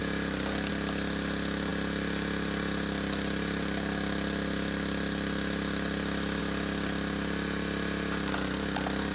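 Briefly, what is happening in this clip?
Small gasoline engine of a hydraulic log splitter running steadily. Its tone shifts briefly a few times as the splitter's ram is worked through logs.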